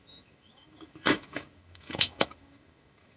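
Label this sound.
desoldering pump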